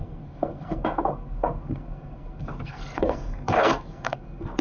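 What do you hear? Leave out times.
Cardboard trading-card hobby boxes being handled, slid and set down on a table.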